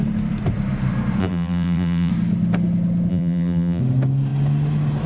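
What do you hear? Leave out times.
Car engines revving, their pitch climbing, holding at steady revs and dropping again several times, heard from inside a car's cabin.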